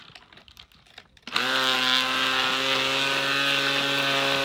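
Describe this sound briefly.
Worx WG163 GT 3.0 20V cordless string trimmer, set up as an edger, running its electric motor with a steady whine as it cuts the grass edge along pavers.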